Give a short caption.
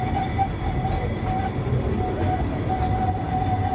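Great Orme Tramway's cable-hauled tramcar running on its rails: a steady rumble and rattle of wheels on track.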